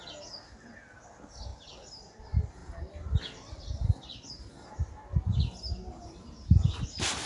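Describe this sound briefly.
Small birds chirping.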